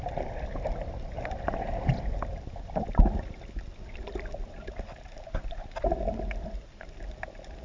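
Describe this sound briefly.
Muffled underwater water noise heard through a GoPro's waterproof housing as the snorkeler swims.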